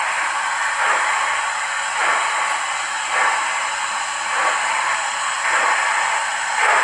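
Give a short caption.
DCC sound decoder in a 00 gauge model of a Bulleid Merchant Navy 4-6-2 steam locomotive, playing recorded steam sounds through its small loudspeaker.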